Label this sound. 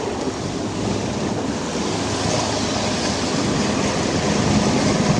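wind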